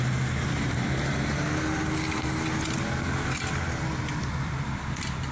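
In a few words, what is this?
car engine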